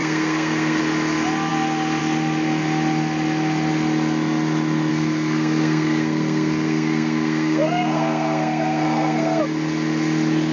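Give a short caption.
Towing motorboat's engine running steadily under load, with the rush of its churning wake.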